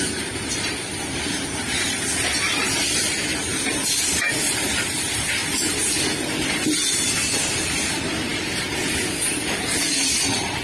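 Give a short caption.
Freight train of Indian Railways BOXN open-top wagons rolling past close by: a steady rumble and hiss of steel wheels on the rails, broken by irregular clanks and rattles from the wagons.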